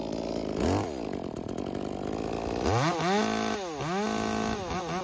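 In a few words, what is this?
chainsaw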